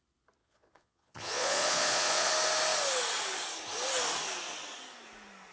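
Electric balloon inflator's blower motor switching on about a second in and running with a steady hum while a latex balloon fills, then winding down, its pitch and level falling away over the last few seconds, with a brief blip of speed partway through.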